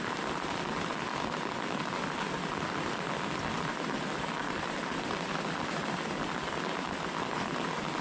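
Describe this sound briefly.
Steady rain falling on the surface of a lake, an even, unbroken hiss.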